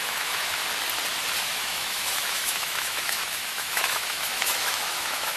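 Rain falling steadily on wet pavement and leaves, an even hiss with scattered single drops ticking through it.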